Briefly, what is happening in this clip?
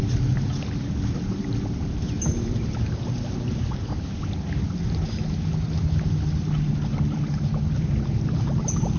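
Steady low rumble with faint water sounds around a kayak hull, broken by a few tiny ticks and two brief high chirps.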